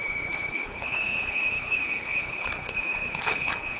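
A thin, steady high-pitched whine that rises slightly in pitch about a second in, with a few faint clicks and a short rustle near the end from the plastic binder pages being handled.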